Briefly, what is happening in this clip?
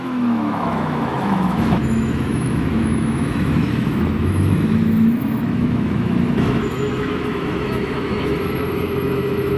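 Supercar engines revving and accelerating past on a city street, heard in a run of short clips cut one after another. It opens with a Lamborghini Aventador Roadster's V12, its pitch rising and falling as it revs.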